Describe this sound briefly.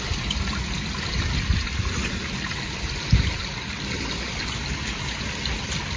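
Small woodland creek trickling steadily.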